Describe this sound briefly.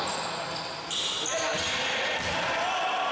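Live basketball play on a hardwood court: the ball bounces repeatedly, players shout, and short high squeaks come and go, all echoing in a large gym.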